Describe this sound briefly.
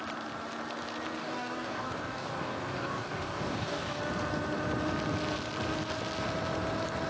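Sur-Ron electric dirt bike's motor whining steadily and rising slowly in pitch and loudness as it gathers speed, over the hiss of tyres on a wet road and wind on the microphone.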